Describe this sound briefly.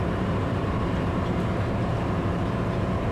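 Steady drone of running ship's engine-room machinery, a constant hum with several held tones. A couple of faint clicks sound through it.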